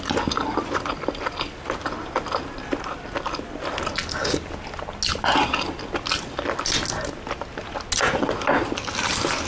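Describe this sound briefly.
Close-miked eating of balut topped with chopped chili.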